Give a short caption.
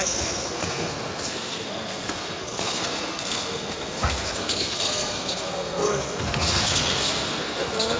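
Fencers' shoes squeaking and pattering on the sports-hall floor as they move up and down the piste, with scattered sharp knocks and voices in a reverberant hall.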